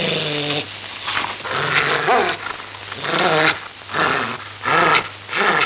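A dog snarling and growling: one long growl, then a run of short, rough bursts, over a steady low hum from the old film soundtrack.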